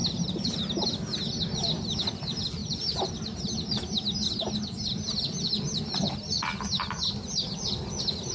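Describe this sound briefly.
Birds chirping in a fast, unbroken stream of short, high, falling chirps, with scattered clicks and a faint low hum underneath.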